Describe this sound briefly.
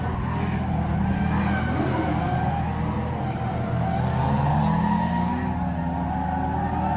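Drift cars in a tandem run, a Toyota Corona chased by a 1000 hp 7-litre Nissan 180SX, with engines revving up and down and tyres squealing as they slide through the corners.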